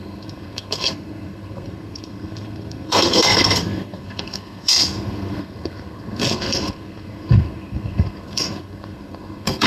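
Metal tongs clinking and scraping against a ceramic bowl as food is placed in it: a series of irregular clatters, loudest about three and a half and five seconds in, with a quick run of clinks near the end.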